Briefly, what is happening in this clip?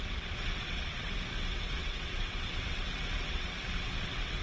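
Flex-wing microlight trike in level flight: its engine and pusher propeller running steadily at cruise, mixed with a constant rush of wind across the open cockpit.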